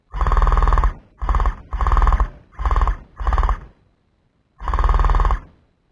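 Electric gel blaster rifle firing six short full-auto bursts, the gearbox buzzing with a rapid rattle of shots in each burst, with a longer pause before the last one.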